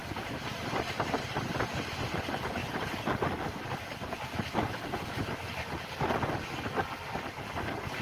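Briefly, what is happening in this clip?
Passenger train running at speed, heard from inside a coach by an open window: a steady rumble and rattle of steel wheels on the rails.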